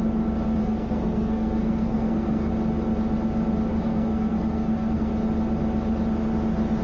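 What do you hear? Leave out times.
Scania N230UD Enviro400 double-decker bus heard from inside the passenger cabin while on the move.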